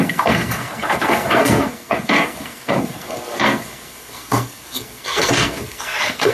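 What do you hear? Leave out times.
Washing machine tub and its suspension springs being handled and worked free of the metal cabinet: a series of irregular clunks, knocks and scrapes of hard plastic and metal, with short quiet gaps between them.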